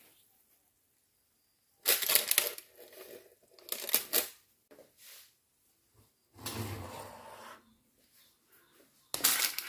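A metal pizza pan being handled out of an oven with a cloth towel: several short bursts of scraping and rustling as it is slid off the wire oven rack, then a sharp knock near the end.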